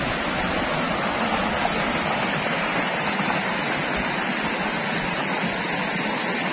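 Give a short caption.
Small cascading waterfall and the stream below it: a steady rush of falling and running water.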